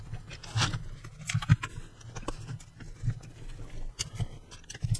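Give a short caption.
Scattered light clicks and taps of hands working on a mini RC car's plastic chassis, taking wheels off with a nut driver and setting parts down on the mat.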